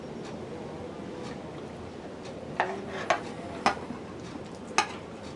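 Fork clinking against a bowl four times, light and unevenly spaced, between about two and a half and four and a half seconds in, over faint room tone.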